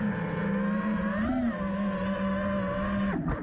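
FPV quadcopter's electric motors and propellers whining steadily, with a brief rise in pitch about halfway. Near the end the pitch drops sharply as the quad comes down in the grass, the spinning propellers chop grass with a couple of sharp hits, and the motors cut off.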